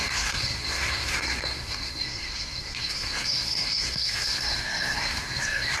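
Insects keep up a steady high trill in the forest. Over it come scattered soft scrapes and clicks of a knife and gloved hand digging in dry soil, the sharpest click a little before the end. A faint high whistled note is held for about a second and a half near the end.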